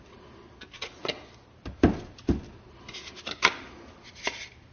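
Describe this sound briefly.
Rotary tool with a small grinding stone grinding rust off the pressed steel of a vintage Tonka dump truck body.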